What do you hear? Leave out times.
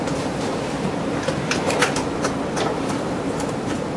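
Marker on a whiteboard: irregular small taps and scrapes as characters are written, over a steady room hum.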